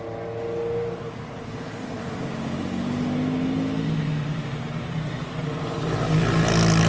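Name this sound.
car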